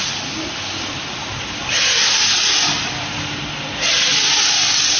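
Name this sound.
hiss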